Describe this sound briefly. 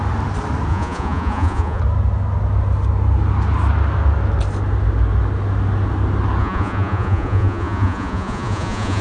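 Busy road traffic.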